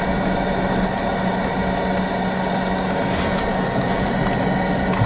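Steady cabin noise inside a car with the engine running: an even rushing hiss over a constant low hum.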